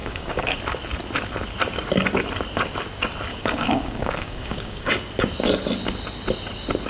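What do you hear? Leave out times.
Close-miked eating of saucy black bean noodles (jajangmyeon).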